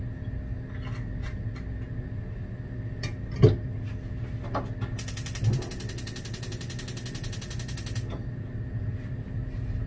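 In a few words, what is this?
kitchen tap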